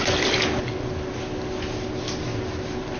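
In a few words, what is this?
rag scrubbing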